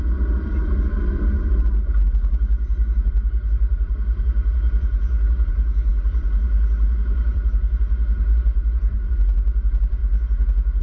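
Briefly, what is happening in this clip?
Engine and drivetrain of an open side-by-side utility vehicle running steadily while driving, under a loud continuous low rumble.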